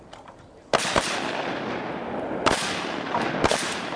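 Shotgun blasts from duck hunters firing at a passing flock: four shots starting about a second in, the first two close together, then two more spaced about a second apart. Each shot is followed by a long rolling echo.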